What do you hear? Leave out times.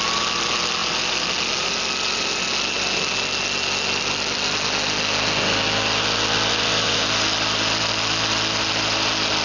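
Backpack brushcutter engine running at a steady set speed while its spinning square nylon trimmer line is held against a rock and beats on the stone. The line is wearing down, and the engine is working under load.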